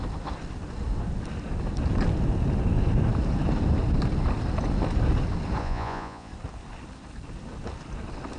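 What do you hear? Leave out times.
Mountain bike riding down a dirt singletrack: a low rumble of wind and tyre noise on the camera.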